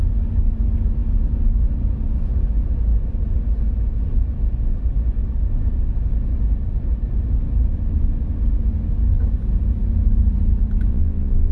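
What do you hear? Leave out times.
Engine and road noise heard inside a small car's cabin as it drives along a straight road.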